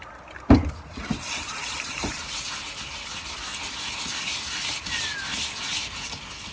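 Concrete mix being worked by hand in a plastic tub after water was added to thin it, a steady wet rustling and scraping. The plastic water bottle is put down with a sharp knock about half a second in, followed by two lighter knocks.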